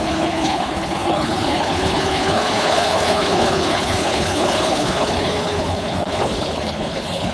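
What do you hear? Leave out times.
Case TV450 compact track loader running under load as it pushes and grades dirt, its engine and drive whine rising and falling in pitch as the load changes.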